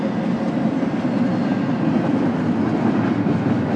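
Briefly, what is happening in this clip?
Double-stack intermodal freight cars rolling past on the rails: a steady rumble of steel wheels on rail with light clicking and faint high squealing tones from the wheels.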